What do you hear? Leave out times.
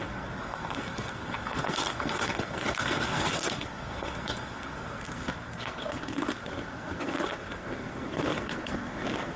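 Lay's potato chips crunching as they are bitten and chewed, picked up close by a clip-on lavalier mic.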